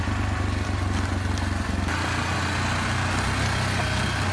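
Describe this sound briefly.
Small Kawasaki off-road motorbike engine running as it is ridden.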